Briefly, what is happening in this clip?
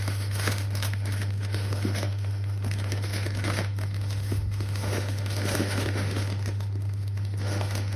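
Plastic packaging crinkling and rustling as it is handled.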